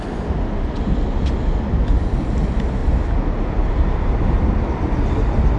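Wind buffeting the microphone outdoors, a steady low rumble that flickers unevenly, with a few faint clicks.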